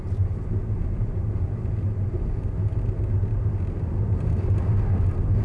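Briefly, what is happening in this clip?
Car driving on a road: a low, steady rumble of engine and tyres.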